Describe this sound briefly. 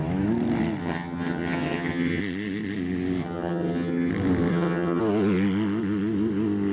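Several motocross bikes' engines revving hard under load as they climb a steep dirt hill, their pitches rising, falling and overlapping.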